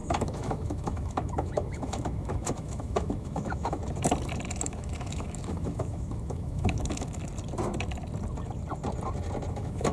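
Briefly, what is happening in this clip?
Month-old Indian Runner ducklings making soft, short peeping calls while preening, over a continual light patter of small taps and clicks.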